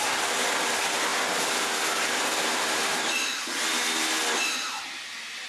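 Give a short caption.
CPT 120-bar pressure washer running: a steady motor whine under the hiss of the water jet spraying a motorcycle.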